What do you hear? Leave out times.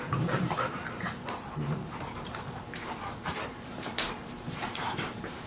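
Two dogs play-fighting: panting and scattered scuffling and knocking sounds.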